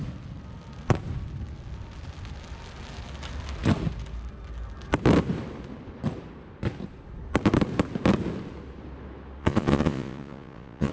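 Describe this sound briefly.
Aerial fireworks bursting in sharp, irregularly spaced bangs.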